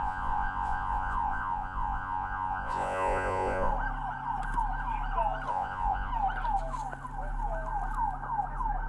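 Emergency vehicle siren on a fast yelp: about four quick falling sweeps a second, repeating steadily. About three seconds in, a short hiss and a lower falling tone cut in briefly.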